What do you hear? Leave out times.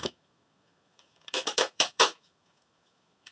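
Scattered sharp clicks and crinkles of clear tape and plastic sheeting being handled on a box, in clusters with quiet gaps.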